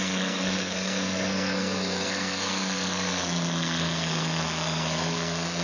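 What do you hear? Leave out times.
Pulling tractor's engine running hard under full load as it drags a weight-transfer sledge.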